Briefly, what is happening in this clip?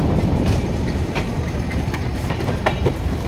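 Indian Railways express train running on the rails, with a loud rumbling clatter of wheels over the track.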